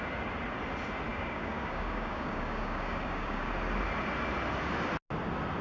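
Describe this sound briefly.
Jet airliner engines, a steady rushing sound.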